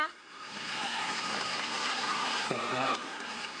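Studio audience applauding and cheering, with a few held shouts from the crowd over the clapping.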